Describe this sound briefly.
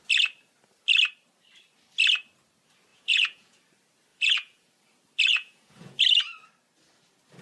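Budgerigar calling: a short chattering burst.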